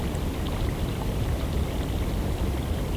schwedt/oder: riverbank - the city, the country & me: drain pipe
water from a drain pipe runs in to the oder river, some boys play with fireworks
the city, the country & me: january 2, 2014